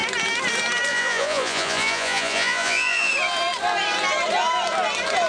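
Spectators shouting and cheering a passing rider on, many voices overlapping with high, drawn-out calls, among scattered sharp clicks.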